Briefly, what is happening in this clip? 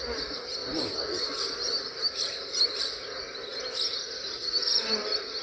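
Honey bee swarm buzzing steadily.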